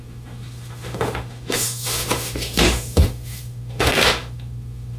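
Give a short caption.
Handling noises from a picture frame and sheets of paper being laid into it: scattered rustles and light knocks.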